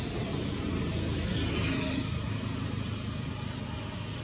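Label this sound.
monkey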